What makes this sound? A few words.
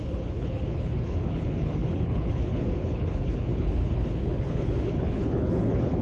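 car wash dryer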